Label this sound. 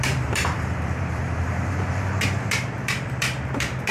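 hammering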